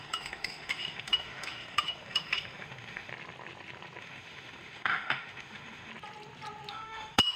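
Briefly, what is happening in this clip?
Chicken and coconut milk sizzling in a wok.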